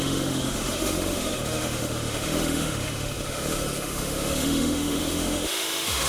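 Dirt bike engine running under way on a trail, its pitch rising and falling as the throttle is opened and closed. About five and a half seconds in, the engine's low rumble drops out briefly.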